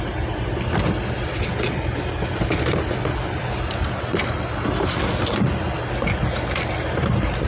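Handling noise: scattered light clicks and knocks, with a brief scrape about five seconds in, over a steady low hum.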